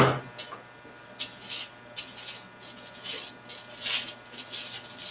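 A plastic bottle set down on a tabletop with one sharp knock, then a run of soft scraping and crinkling strokes as clear gesso is worked over the painting with a palette knife and wax paper.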